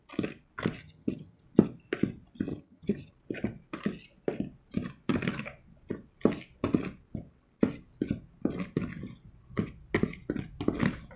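A metal utensil stirring a dry flour mixture in a bowl, knocking and scraping against the bowl in a steady rhythm of about three strokes a second.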